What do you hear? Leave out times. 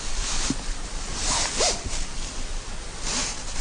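Gloved hand rubbing a cat's fur as it is petted: several short scratchy rustles as the cotton glove strokes its head and the cat pushes against it.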